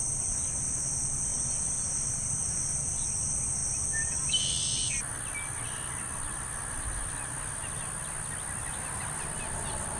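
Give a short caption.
Steady high-pitched insect chorus, like crickets or katydids, over a low wind rumble.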